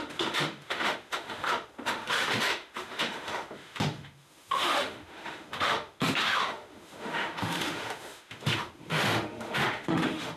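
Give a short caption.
Steel hand trowel scraping loose thin-set mortar across a plywood subfloor in repeated uneven strokes, working it in as a burn coat.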